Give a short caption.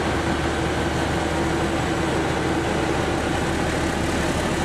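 KTM YDM4 diesel-electric locomotive's ALCO six-cylinder engine working as it pulls a passenger train slowly away, a steady drone with a constant hum, mixed with the coaches rolling past.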